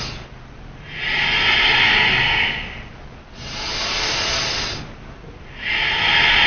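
A man taking slow, deep yogic breaths, alternating breathing in and breathing out. Each breath is a long hiss lasting about a second and a half, with short pauses between, for about two full breaths.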